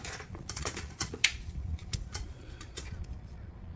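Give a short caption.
Irregular light metallic clicks and clatter as the valve lifter oil manifold (VLOM) plate.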